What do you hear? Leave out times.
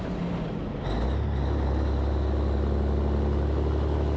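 Peterbilt 362 cabover's Caterpillar diesel pulling hard under load.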